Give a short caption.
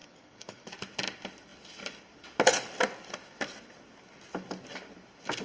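Hands scooping and pressing loose potting soil into a small plastic plant pot: crumbly rustling and scraping.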